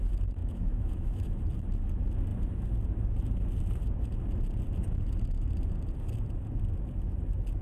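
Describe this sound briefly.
A car driving through hurricane-force wind, heard from inside: a loud, steady low rumble of engine, road and wind noise.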